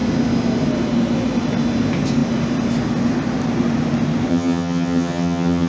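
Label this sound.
transit vehicle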